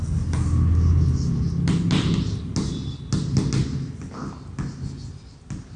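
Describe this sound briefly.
Chalk writing on a chalkboard: a run of short taps and scratchy strokes as a word is written out.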